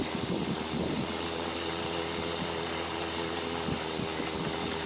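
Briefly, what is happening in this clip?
Motor-driven wood lathe running steadily, a continuous hum, as a hand-held tool scrapes and smooths the wooden vessel spinning on its spindle.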